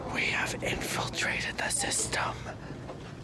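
A person whispering for about two seconds, starting shortly after the beginning and trailing off before the end.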